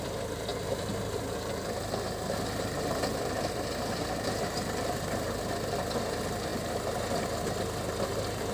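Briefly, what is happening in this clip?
Indo Farm tractor's diesel engine running steadily while the tractor pulls a rotavator through dry soil.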